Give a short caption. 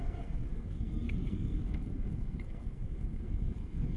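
Wind buffeting a camera microphone during a paraglider flight: a steady, loud, low rumble of rushing air.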